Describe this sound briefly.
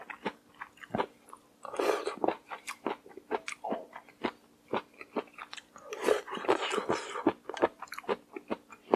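Close-miked eating of cold raw fish soup with somen noodles: steady chewing with many small wet crunches and clicks, broken by several loud slurps of noodles and cold broth.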